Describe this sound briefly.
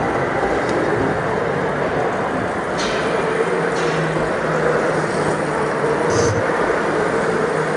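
Go-kart running on an indoor track, heard from the driver's seat: a steady rushing noise with a faint hum.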